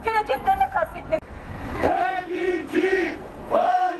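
A woman's voice through a megaphone ends a spoken statement about a second in, then, after a brief pause, a group of protesters starts chanting a slogan in unison with drawn-out syllables.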